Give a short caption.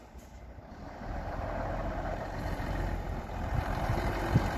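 Scania R124 tractor unit's 12-litre straight-six diesel engine running at low speed as the truck reverses slowly toward the listener. It starts faint and grows steadily louder as it comes closer.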